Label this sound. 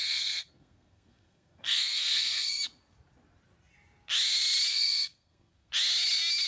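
kite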